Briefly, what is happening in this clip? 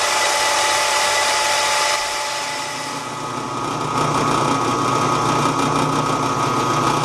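A belt grinder running steadily.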